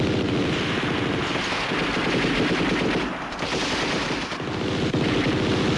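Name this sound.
gunfire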